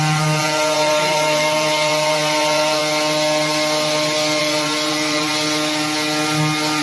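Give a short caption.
3018 desktop CNC router cutting a groove into a board.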